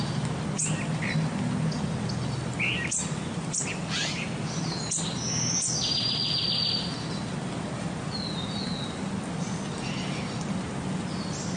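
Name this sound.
bird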